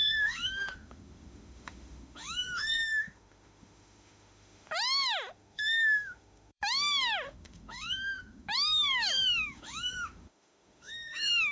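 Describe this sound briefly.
Kittens mewing: many short, high-pitched mews, each rising and falling in pitch, coming in quick runs with brief pauses between.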